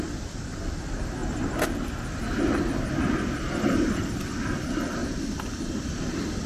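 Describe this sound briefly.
Outdoor background: a steady low rumble with indistinct voices of people around.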